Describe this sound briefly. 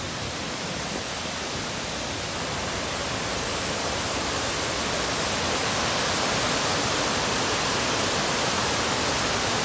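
Alberta Falls, a mountain stream cascading over rocks.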